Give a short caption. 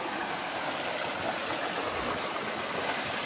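Shallow mountain stream running over rocks and small cascades: a steady wash of water noise.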